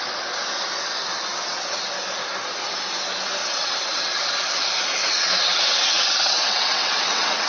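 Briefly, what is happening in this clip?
Model railway train running on sectional track.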